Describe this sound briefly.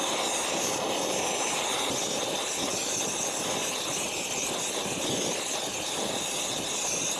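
Gas torch flame hissing steadily as it melts copper scrap in a ceramic crucible.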